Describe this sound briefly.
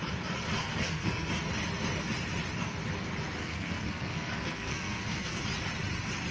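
Freight train of covered wagons rolling past: a steady rumble of steel wheels on the rails with clattering over the rail joints.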